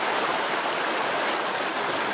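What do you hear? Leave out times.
A stream running: a steady, even rush of water with no breaks or separate splashes.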